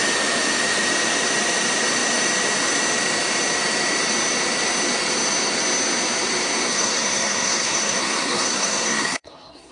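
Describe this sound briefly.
Hoover Power Scrub Deluxe FH50150 carpet washer running on carpet.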